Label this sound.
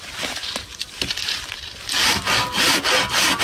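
hand saw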